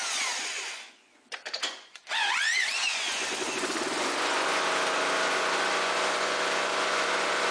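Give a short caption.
A power drill spins over a 12 HP Briggs and Stratton mower engine in two short bursts, standing in for its non-functional starter, its whine rising each time.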